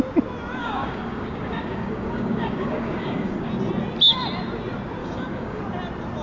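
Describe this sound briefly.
Youth soccer match sound: distant voices of players and sideline spectators.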